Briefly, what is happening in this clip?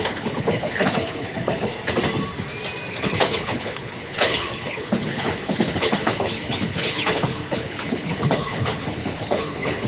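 Passenger coach of an Indian express train running on the rails, heard from on board: a steady rumble with the wheels clattering irregularly over rail joints.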